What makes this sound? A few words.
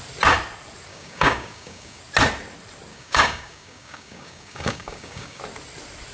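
post pounding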